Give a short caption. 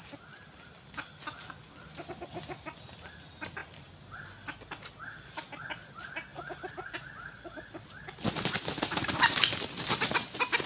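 Red junglefowl (Sumatran jalak) roosters clucking in short repeated calls.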